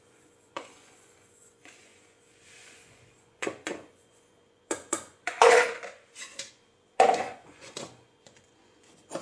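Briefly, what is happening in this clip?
A metal spoon scraping and knocking against a plastic bowl and a steel mixer-grinder jar in irregular bursts, as dry semolina mix is spooned and tipped into the jar.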